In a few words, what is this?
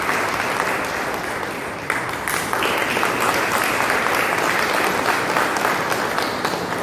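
applause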